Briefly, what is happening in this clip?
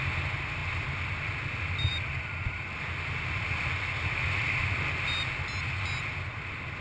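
Wind rushing over the camera microphone of a paraglider in flight: a steady low rumble with a hiss over it that swells and eases slowly.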